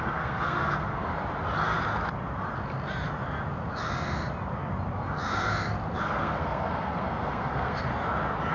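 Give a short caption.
Crows cawing.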